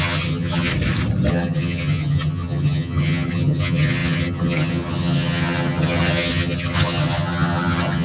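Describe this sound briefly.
Hands sloshing and squeezing wet mud in a tub of muddy water.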